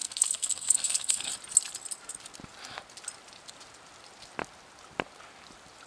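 Metal collar tags and leash clips jingling with some rustling for about two seconds as the dogs move about, then only a few sharp clicks, two of them about half a second apart near the end.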